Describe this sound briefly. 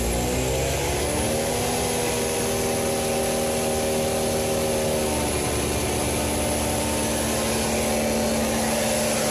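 Semi truck's diesel engine revved up to high speed to drive the air blower that pushes air down a pneumatic tanker's product line to clear a plug.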